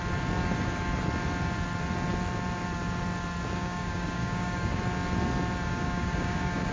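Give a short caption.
Electric motor and pusher propeller of a Bixler foam RC plane whining steadily in flight, recorded onboard over a rush of wind noise.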